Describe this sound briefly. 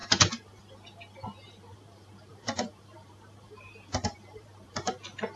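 Clicks of a computer mouse and keyboard.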